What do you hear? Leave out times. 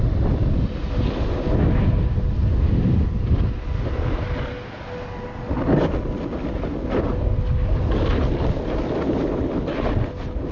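Wind rushing over a GoPro's microphone as a snowboard slides and carves down packed snow at speed. The board's edge scrapes and hisses, swelling and fading with the turns, over a steady low wind rumble.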